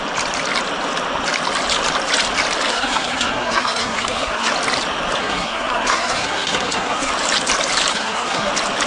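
River water running, with small splashes and drips as legs are rinsed in it.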